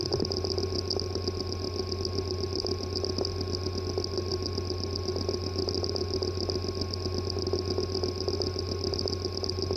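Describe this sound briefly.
Hard disk drive with a physically damaged disk assembly running: a steady hum and whine overlaid by rapid, irregular clicking and ticking. This sound is the symptom of physical damage inside the drive's disk assembly.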